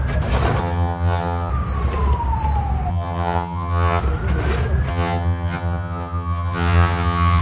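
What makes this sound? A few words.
siren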